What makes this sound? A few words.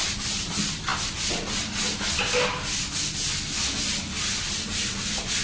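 scrub brush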